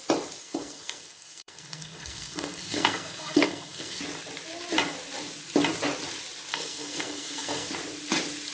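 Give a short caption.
Eggs and vegetables sizzling in a metal kadai.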